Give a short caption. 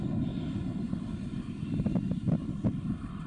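Four Aviadvigatel PS-90A-76 turbofans of an Ilyushin Il-76TD-90VD at approach power, a loud low rumble as the gear-down jet passes overhead on final approach.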